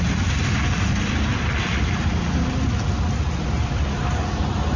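Semi truck's diesel engine running, a steady low rumble under an even hiss.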